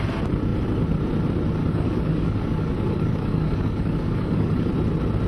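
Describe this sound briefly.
A B-17 bomber's Wright R-1820 Cyclone nine-cylinder radial engines running steadily in flight, heard from inside the fuselage as a loud, deep, even hum.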